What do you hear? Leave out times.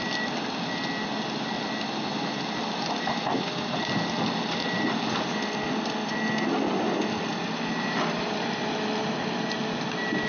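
Ponsse Elephant King forwarder's warning alarm beeping at a steady pace over its engine running.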